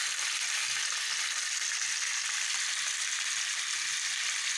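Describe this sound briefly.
Breadcrumb-coated pollock pieces frying in vegetable oil in a grill pan.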